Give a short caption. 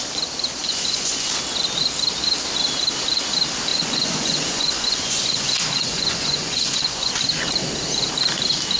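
Field insects chirping.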